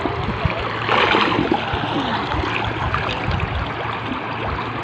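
Shallow water sloshing and lapping as people wade through it and work a brush-filled fish net, with a louder splash about a second in.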